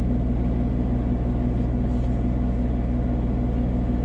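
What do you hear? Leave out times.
Komatsu PC16 mini excavator's diesel engine running steadily.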